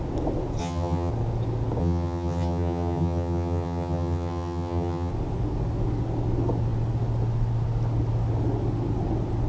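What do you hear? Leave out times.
Electric bow-mounted trolling motor humming steadily with a low, even tone, with faint ticks over it.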